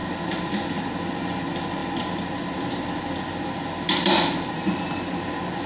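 Steady hum of lab equipment, broken by a sharp double clack about four seconds in, with a couple of light clicks around it.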